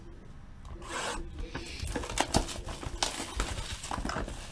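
Clear plastic shrink wrap being slit and pulled off a sealed trading-card hobby box: irregular rasping rips and crinkling plastic, with a few sharp clicks.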